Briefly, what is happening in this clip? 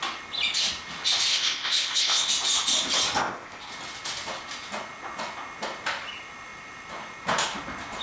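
Dogs scuffling and moving about.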